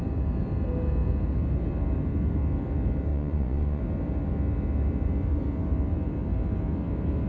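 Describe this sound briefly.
Airbus A320 cabin noise from a window seat over the wing during the climb after take-off: the engines give a steady, even drone, with a hum of several fixed tones on top.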